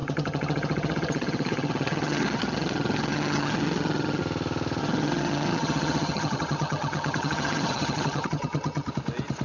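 Cold motorcycle engine, reluctant to start in the cold, running with an even firing pulse. Its revs are up in the middle, drop about five and a half seconds in, and it settles into a slower, pulsing idle near the end.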